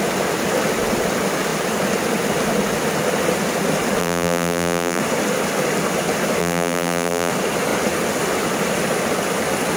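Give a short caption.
Flowing river water, a steady even rush.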